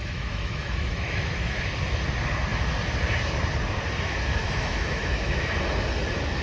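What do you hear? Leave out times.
Jet engines of a Southwest Boeing 737 taxiing, a steady rumble with a faint whine.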